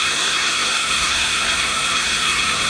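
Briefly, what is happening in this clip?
Electric hand mixer running steadily as its beaters whip egg white into foam in a stainless steel bowl.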